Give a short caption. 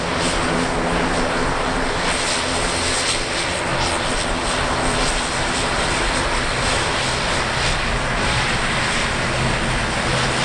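ATR 72 twin-turboprop airliners taxiing, their engines and propellers running with a steady hum and several droning propeller tones.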